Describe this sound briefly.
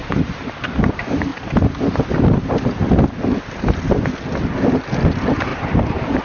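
Wind buffeting a portable recorder's microphone outdoors: a loud low rumble with irregular gusts.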